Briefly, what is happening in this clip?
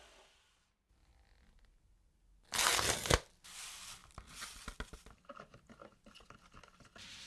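An electric palm sander on a wooden rail winds down.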